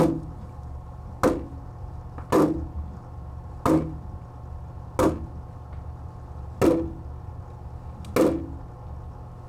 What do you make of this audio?
Sound effects > Objects / House appliances
TOONImpt-Blue Snowball Microphone, CU Hits, Full Plastic Water Bottle Nicholas Judy TDC
Full plastic water bottle hits.